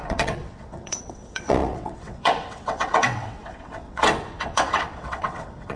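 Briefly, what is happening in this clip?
Metal rear lower control arm from a Slinky kit knocking and scraping against the frame bracket of an 80 Series Land Cruiser as it is forced toward its mount. The arm is out of line with the bracket and will not go in, so it gives a string of irregular clunks and scrapes.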